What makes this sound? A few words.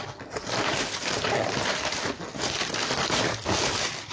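plastic wrap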